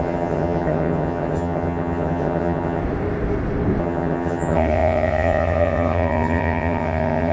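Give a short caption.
Electric subway train running: a steady rumble.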